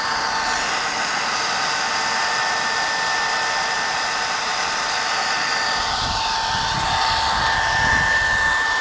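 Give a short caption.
Handheld leaf blower switched on, spinning up quickly to a steady whine and running continuously as it blows air into a fire pit.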